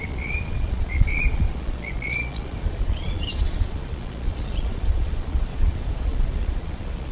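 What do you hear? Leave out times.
Small birds chirping and trilling on and off, short high notes and quick trills, over a steady low rumble.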